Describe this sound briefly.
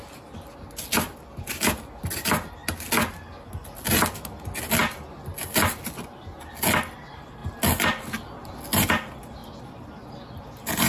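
Red KAI Pure Komachi kitchen knife chopping red onion and garlic on a green plastic cutting board.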